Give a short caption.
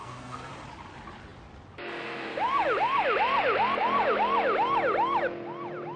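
A police siren yelps over traffic noise.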